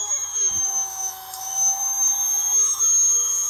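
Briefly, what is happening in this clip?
EzzDoo handheld electric chainsaw sharpener's small motor running free, not touching the chain, with a steady high-pitched whine at one of its speed settings.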